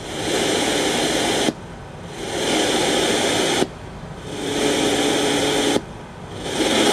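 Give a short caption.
Homemade RDA5807M FM radio receiver hissing with static between stations.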